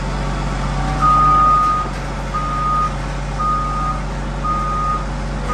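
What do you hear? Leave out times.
Cat 930H wheel loader's diesel engine running under load.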